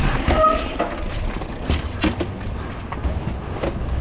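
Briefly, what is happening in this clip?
Mountain bike riding down a dirt downhill trail: wind rushing over the camera microphone and tyres rolling over the ground, with sharp knocks and rattles from the bike.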